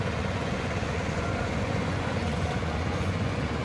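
Wooden fishing boat's engine running steadily with a fast, even beat.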